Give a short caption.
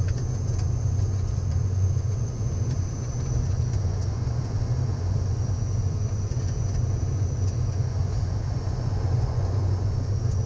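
Steady cockpit noise of a Dash 8 turboprop airliner on approach: a low, even propeller drone under a hiss of airflow, with a thin high whine that wavers slightly in pitch.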